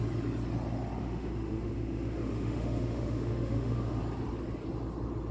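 Trane Horizon DOAS rooftop unit running in heating mode during its startup: a steady low hum and drone from its compressor and fans.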